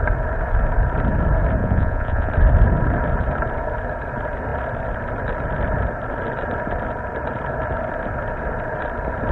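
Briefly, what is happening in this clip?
Low, uneven wind rumble on a bicycle-mounted camera's microphone while riding, over a steady mid-pitched hum.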